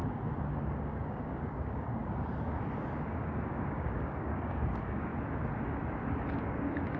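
Steady low outdoor rumble, with a few faint clicks near the end.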